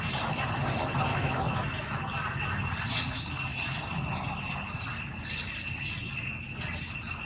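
Steady high-pitched insect drone, faint, with a few soft scattered rustles and ticks.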